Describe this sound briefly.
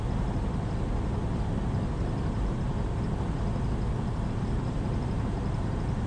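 Semi-truck driving steadily: a constant low engine drone with road noise, unchanging throughout.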